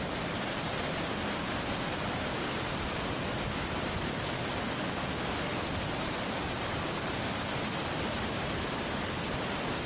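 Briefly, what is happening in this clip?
Waterfall rushing: a steady, even hiss of falling water that holds one level throughout.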